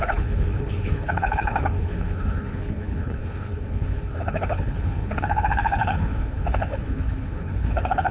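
Raccoon calling: about six trilled cries, each a rapidly pulsing pitched call lasting from a fraction of a second to about a second. The longest and loudest is near the end. A steady low rumble runs underneath.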